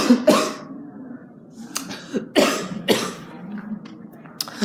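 A boy coughing in short, harsh fits: two coughs at the start, another group about two and a half seconds in, and a smaller one near the end. He has a cold.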